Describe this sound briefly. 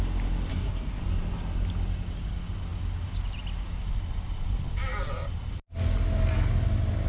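Steady low rumble of wind buffeting the microphone.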